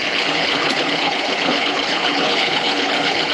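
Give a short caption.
Motorized drain snake running, its spinning cable rattling in a kitchen drain line clogged with grease.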